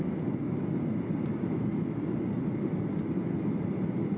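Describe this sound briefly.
Steady cabin noise inside a Boeing 737-800 descending with its flaps extended: a low, even rush of airflow and the CFM56-7B engines. Faint, irregular creaking ticks from somewhere in the cabin trim run through it.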